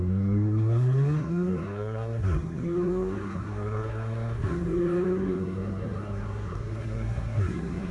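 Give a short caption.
VW Golf Mk7 R's turbocharged 2.0-litre four-cylinder, Stage 3 tuned with a bigger hybrid turbo and a straight-piped Milltek valved exhaust, accelerating hard as heard from inside the cabin.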